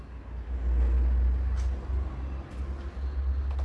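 A low, steady rumble that grows louder about a second in.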